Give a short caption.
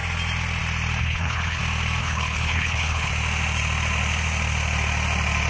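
Farm tractor's diesel engine running steadily under load while pulling a rotavator through dry soil, growing louder as it comes closer. The rotavator's blades churning the earth add a steady rushing noise over the engine.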